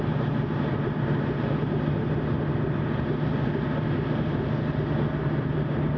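Steady engine drone and rumble of the diesel-hauled rail train rolling a Soyuz rocket out on its transporter, an even low hum under broad noise that cuts off suddenly at the end.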